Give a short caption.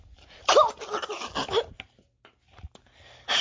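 Plastic toy grapes being handled and pretend-eaten by a hand puppet: soft clicks, crunches and scrapes of plastic.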